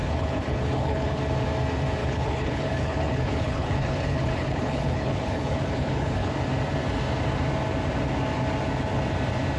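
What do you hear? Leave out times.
Heavy railway diesel engine running steadily: a deep, even rumble with several steady whining tones above it, unchanging throughout.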